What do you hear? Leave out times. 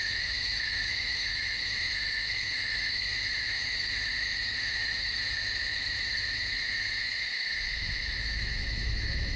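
Cicadas singing in a steady, unbroken high-pitched chorus.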